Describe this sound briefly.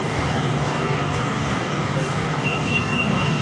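BTS SkyTrain electric train heard from inside the carriage, running with a steady rumble of wheels on rail.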